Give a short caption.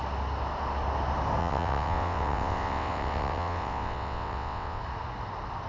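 Motorcycle riding at speed, with wind rushing over the microphone above the engine's low, steady drone.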